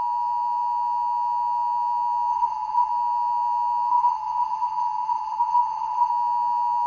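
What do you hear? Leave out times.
Emergency Alert System tones played through a television.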